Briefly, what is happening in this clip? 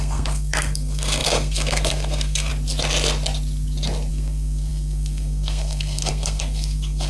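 Potting soil rustling and crunching as it is handled and pressed down by hand into a plastic plant pot, with scattered small clicks.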